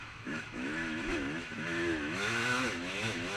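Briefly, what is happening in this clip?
Dirt bike engine revving up and down with the throttle, heard from a helmet camera. A few sharp knocks break in.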